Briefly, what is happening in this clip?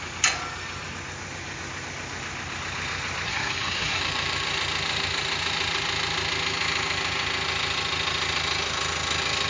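Diesel engine of a mobile crane running steadily.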